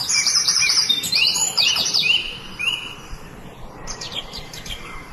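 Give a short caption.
Songbirds singing and chirping, several overlapping phrases: runs of evenly spaced notes alternating with quick, high trills.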